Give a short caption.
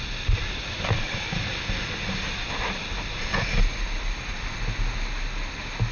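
Steady rushing of a waterfall plunging into a canyon.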